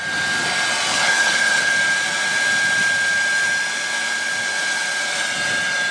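Electric heat gun blowing steadily, a hiss of air with a thin high whine, used to melt Prop Shield wax antifouling on a propeller.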